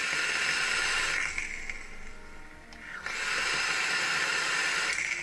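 Hiss of a long draw on an e-cigarette with a dripping atomizer, easing off after about a second and a half, then a second steady hiss from about three seconds in as a thick cloud of vapour is exhaled.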